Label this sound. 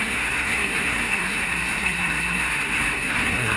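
motorcycle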